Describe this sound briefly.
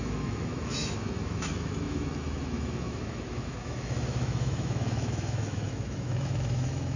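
Domestic cat purring close to the microphone while being stroked.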